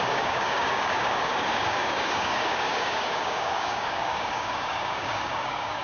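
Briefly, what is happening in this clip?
Freight train rolling past on the near track.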